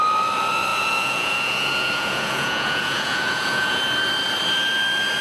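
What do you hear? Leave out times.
Gas turbine whine from the sound-fitted KR Models GT3 model locomotive's speaker, with a steady hiss beneath.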